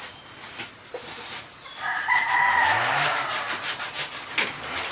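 A rooster crows once, about one and a half seconds in, a single held call lasting a little over a second.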